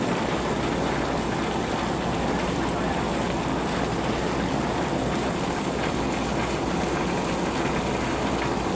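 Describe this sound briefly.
Heavy tropical downpour: a steady, loud hiss of rain striking the wet street and a parked car, with water pouring off a roof edge.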